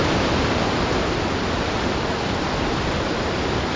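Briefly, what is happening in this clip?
Rushing water of a tall waterfall, a loud steady roar.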